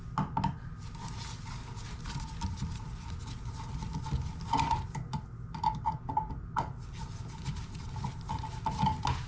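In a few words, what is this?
power drill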